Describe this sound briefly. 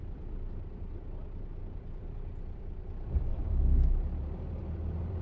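Mercedes-Benz O407 bus's diesel engine, heard from on board, running while the bus drives.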